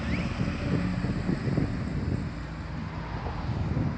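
Diesel engine of a medium-duty cargo truck running as the truck drives past close by and pulls away, with tyre and road noise.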